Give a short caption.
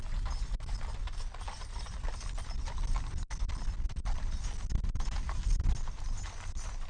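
Horse hooves clip-clopping on a gravel road as harnessed draft horses pull covered wagons past, over a heavy low rumble of the passing wagons.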